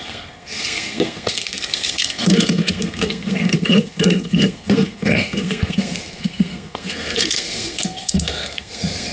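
Irregular small clicks, taps and rattles of a braided stainless-steel toilet supply line's metal nut being handled and fitted onto a shutoff valve.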